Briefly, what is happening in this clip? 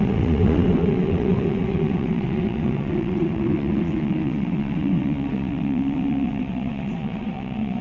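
Inside a Saitama Railway 2000 series electric train braking into a station: the traction motor whine glides steadily down in pitch as the train slows, over a rumble that fades.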